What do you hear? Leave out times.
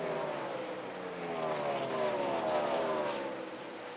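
NASCAR Cup stock cars' V8 engines at racing speed passing a trackside microphone one after another, each pass a falling pitch as the car goes by.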